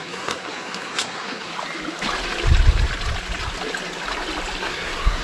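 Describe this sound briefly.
Small shallow creek trickling over rocks.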